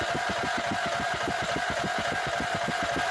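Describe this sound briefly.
Riding mower's 17.5 engine cranked by its electric starter without catching.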